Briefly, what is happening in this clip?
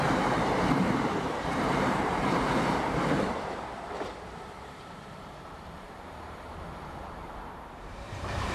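Container freight train hauled by a Class 66 diesel locomotive passing close by, its wagons' wheels keeping up a steady clickety-clack over the rail joints.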